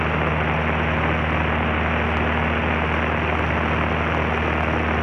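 Cessna 152's four-cylinder Lycoming O-235 engine and propeller droning steadily in flight, heard inside the cockpit: a constant low hum with an even rush of noise over it.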